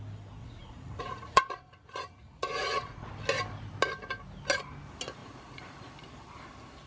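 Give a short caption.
Metal ladle stirring star anise in hot oil, clicking and scraping against the side and bottom of a large metal pot, which rings briefly after each knock.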